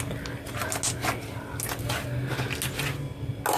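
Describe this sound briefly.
White slime being squeezed and kneaded by hand, giving scattered wet clicks and pops.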